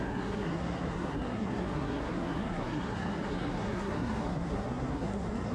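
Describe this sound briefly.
Steady noise of riding a motor scooter in traffic: wind rushing over the microphone together with the scooter's engine and road noise, evenly throughout.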